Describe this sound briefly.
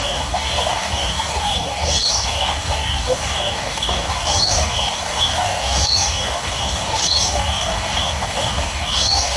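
Creekside ambience: water trickling steadily.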